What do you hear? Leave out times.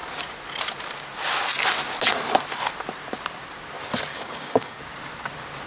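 A kitten scrabbling and pouncing in a cardboard box: scattered sharp knocks of paws and body against the cardboard, with short bursts of rustling from the pad lining the box.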